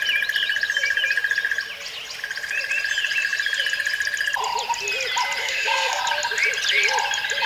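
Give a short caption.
Many birds chirping and calling over a steady high-pitched trill.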